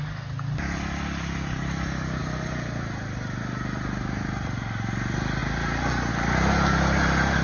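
Off-road truck's engine running steadily on the trail, getting louder near the end.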